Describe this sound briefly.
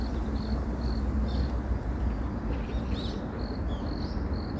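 A cat chewing dried anchovies.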